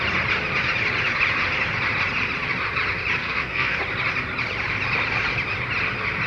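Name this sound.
bird flock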